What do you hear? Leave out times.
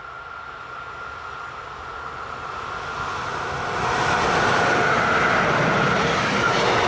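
Electric freight train passing close by.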